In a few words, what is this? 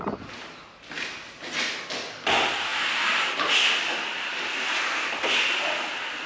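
plastering trowel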